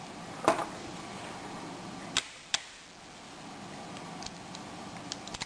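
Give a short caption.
Small clicks and taps of the Creative Zen Micro's plastic casing and daughter board being handled as the board is unscrewed and lifted out.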